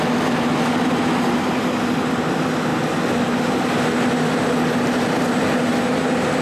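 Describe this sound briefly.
John Deere S690 combines running steadily under load while harvesting wheat: a constant drone of diesel engine and threshing machinery with several steady hum tones.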